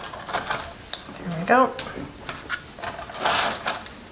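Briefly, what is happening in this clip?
Cardstock papercraft pieces being handled and adjusted by hand: rustling with many light clicks and taps, and a few short rising squeaks as paper surfaces rub.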